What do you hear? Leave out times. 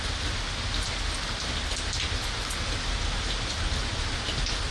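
Rain from a summer thunderstorm falling steadily, with scattered close drops ticking sharply over a low rumble underneath.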